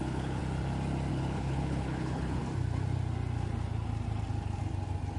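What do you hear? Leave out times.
Motorcycle engine heard from the saddle under a rain canopy, its pitch rising and falling with the throttle.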